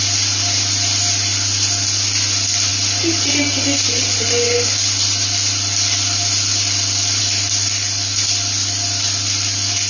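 Tofu cubes sizzling and crackling as they fry with garlic and ginger in a frying pan on a gas hob, under a steady low hum.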